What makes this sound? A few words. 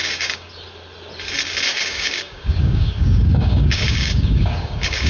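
welder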